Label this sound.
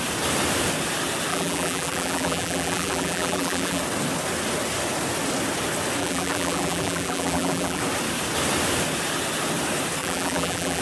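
rain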